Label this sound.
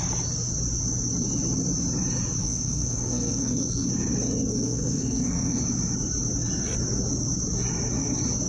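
cricket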